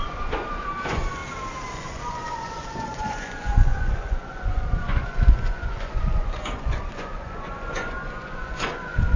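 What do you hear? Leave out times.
Several sirens wailing at once, their slow rising and falling tones overlapping throughout. A few gusts of wind rumble on the microphone, and a handful of sharp metal clanks come as pork chops are lifted off the smoker's grates.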